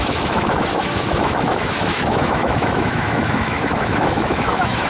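Speedboat under way at speed, driven by twin outboard motors: wind gusting on the microphone over the rush of water and the motors.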